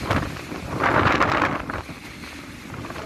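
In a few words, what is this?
wind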